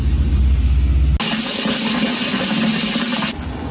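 A low rumble, then from about a second and a half in a steady rushing hiss of a large pot of water at a rolling boil on a stove, easing slightly near the end.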